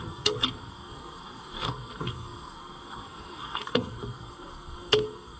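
About six scattered, sharp metal clicks as a wire's ring terminal is touched against the terminals of a Fiat tractor's electric horn and its battery. The horn does not sound, a fault later traced to dirty contact points inside it.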